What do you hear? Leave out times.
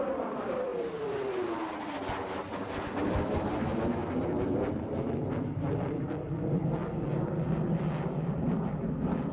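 An F-15 fighter's twin turbofan engines passing over during a display maneuver.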